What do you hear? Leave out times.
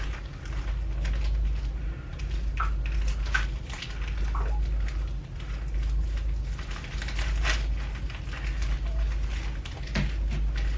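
A box of wafer cookies being struggled open by hand: irregular crinkling, tearing and crackling of the packaging that keeps going, over a steady low hum.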